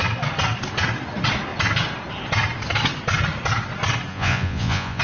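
Several antique stationary flywheel gas engines running together, their exhaust pops overlapping in an uneven rhythm of about four a second over a low chugging.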